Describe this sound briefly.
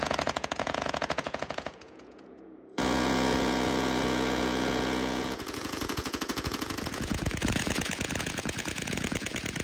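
Machine guns firing tracer rounds in long bursts, one after another, with short breaks between strings.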